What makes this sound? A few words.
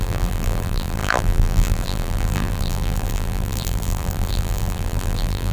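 workbench handling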